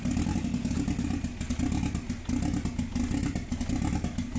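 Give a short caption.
Four-cylinder engine of a long-dormant VW running just after starting, with no intake piping fitted, so it runs rough.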